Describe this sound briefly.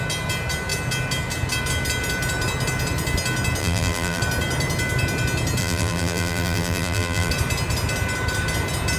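A freight locomotive's Leslie air horn sounds a multi-note chord in three blasts.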